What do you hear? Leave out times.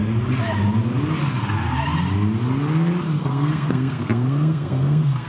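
Car engine revved hard again and again.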